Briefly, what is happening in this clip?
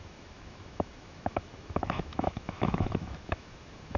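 Irregular clicks and knocks with a low rumble.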